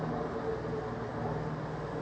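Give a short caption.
CrossCountry Voyager diesel multiple unit's underfloor diesel engines running with a steady hum as the train draws slowly into the platform.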